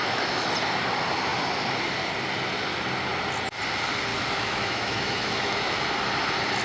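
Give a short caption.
Airbus A330-200F freighter's twin jet engines running at low taxi thrust as it turns on the runway: a steady jet rush with a faint whine.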